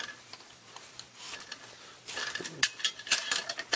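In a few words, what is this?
Allen wrench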